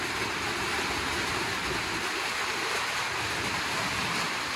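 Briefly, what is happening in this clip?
Heavy rain on a corrugated metal shelter.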